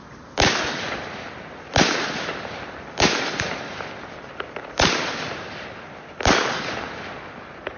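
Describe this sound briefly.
Fireworks going off.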